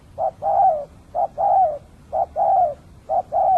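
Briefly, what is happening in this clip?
Spotted dove cooing.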